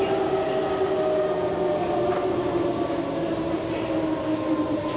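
Kawasaki C151 train's Mitsubishi GTO chopper traction equipment and motors whining over wheel and car rumble, several tones falling slowly in pitch as the train slows into a station. A brief high hiss about half a second in.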